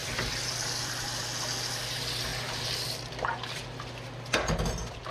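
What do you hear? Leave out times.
Dishwashing in a stainless steel sink: tap water running in stretches, with glass dishes clinking and knocking as they are scrubbed and rinsed. A steady low hum runs underneath.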